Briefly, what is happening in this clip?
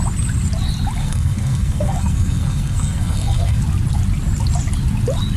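Water trickling and flowing steadily.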